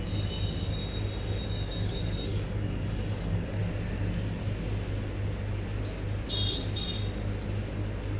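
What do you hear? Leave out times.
Steady low hum and hiss of background noise.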